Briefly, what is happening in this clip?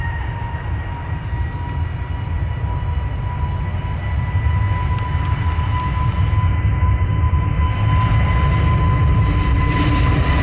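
Jet airliner engines spooling up.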